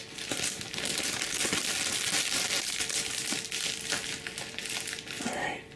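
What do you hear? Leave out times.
Clear plastic bag and opened Magic booster-pack wrappers crumpled and crinkled in the hands, a continuous irregular crackle full of sharp little snaps.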